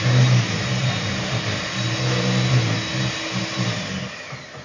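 Electric hand mixer running steadily as its beaters whisk pancake batter in a bowl. It stops about four seconds in.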